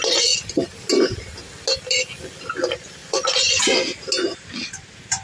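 Metal spatula scraping and clinking against a metal kadai in short, irregular strokes as fried lentil dumplings (bori) are scooped out of the oil.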